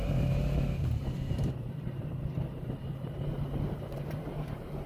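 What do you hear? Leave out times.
Motorcycle engine running steadily while riding.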